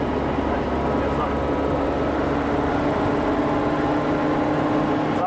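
Engine and road noise of a moving vehicle, heard from inside it: a dense steady rumble with an engine hum that rises slightly in pitch through the second half. The sound cuts off sharply just before the end.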